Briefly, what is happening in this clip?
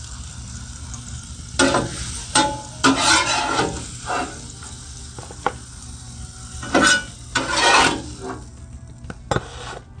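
Food and oil sizzling on the hot steel top of a Blackstone griddle while a metal spatula scrapes across it in several short strokes.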